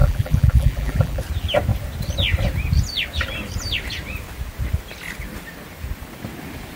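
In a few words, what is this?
bird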